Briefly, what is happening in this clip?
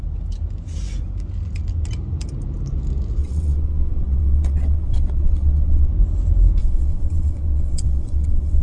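Car interior road and engine rumble in slow stop-and-go traffic, a steady low drone that swells and eases.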